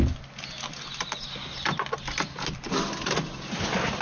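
Irregular metallic clinks and rattles, jangling like keys, with two sharp knocks right at the start, over the steady low hum of the Scania truck's running diesel engine.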